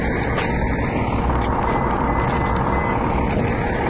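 Steady low road and engine noise of a car driving, with a single short click about three and a half seconds in.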